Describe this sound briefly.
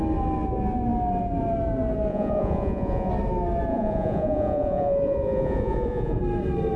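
Seoul Metro 8000-series train's GEC Alsthom GTO-VVVF inverter and traction motors whining: a set of tones falling steadily in pitch as the train slows.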